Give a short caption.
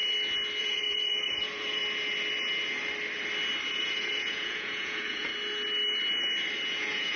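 Cordless stick vacuum cleaner switching on.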